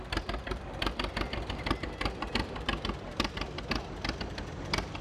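Vintage John Deere two-cylinder tractor engine running as it drives by, its exhaust making a steady train of sharp pops, several a second.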